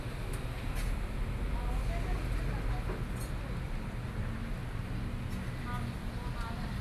Zhengqi N. Rd., Taitung City - Fried chicken shop
In the street, Fried chicken shop, Traffic Sound
Taitung County, Taiwan, 6 September 2014